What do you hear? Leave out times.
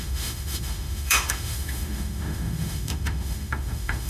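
Allen key working the screw of a bike-lock strap adapter.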